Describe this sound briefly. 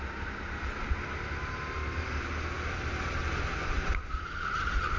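Go-kart engine running hard on a lap, heard from a camera mounted on the kart, its pitch rising and falling as the kart goes through corners, with wind buffeting the microphone.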